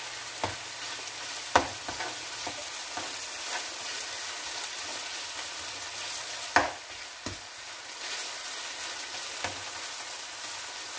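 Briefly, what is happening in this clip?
Sliced beef sizzling as it stir-fries in a nonstick skillet with onions and peppers, a steady hiss.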